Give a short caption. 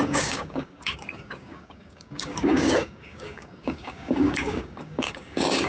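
Close-miked eating sounds of a person chewing pork fry and rice: a steady run of irregular wet mouth clicks and smacks, with louder clusters now and then.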